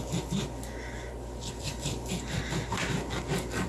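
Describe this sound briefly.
Knife sawing through a raw steak on a wooden cutting board.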